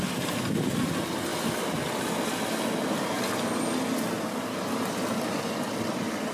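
A car's engine running as the car drives slowly through deep snow, over a steady hiss of background noise.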